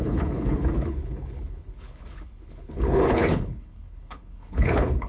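Sliding side door of a 1977 VW Type 2 bus being run along its track three times, the first run the longest and the last short. The door is being tried out after its hinges were freed, cleaned and rehung.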